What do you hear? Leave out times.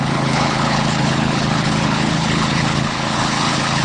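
Grillo Climber 9.16 ride-on mower running steadily while its deck cuts long grass, a steady engine note over a broad rushing noise.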